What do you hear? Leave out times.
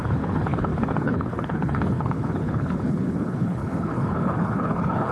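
Loud, steady aircraft engine noise, a dense rumble with no breaks.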